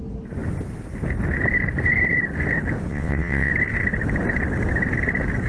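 Airbus A321neo's CFM LEAP-1A turbofans heard from outside as the jet taxis: a steady rushing noise with a wavering high whine, mixed with wind on the microphone. Under half a second in, a steady cabin hum cuts off and the louder outside sound takes over.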